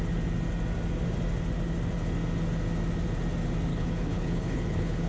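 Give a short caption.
Helicopter engine and rotor noise heard inside the cabin in flight: a loud, steady low drone with a constant high whine over it.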